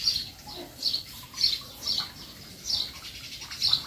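A bird chirping repeatedly, short high chirps about two a second.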